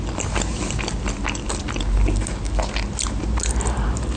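Close-up chewing and biting of homemade pizza: wet mouth sounds and crunchy, crackling bites into the crust, with a fresh bite of a slice near the end.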